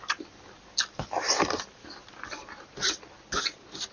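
Close-miked mouth sounds of a man eating spicy meat and rice by hand: chewing and lip smacking. A handful of short wet clicks come through, with one longer, louder noisy smack about one and a half seconds in.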